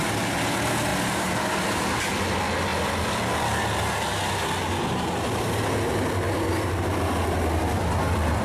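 Several Bomber-class stock cars racing on a paved oval, their engines blending into one steady, continuous noise.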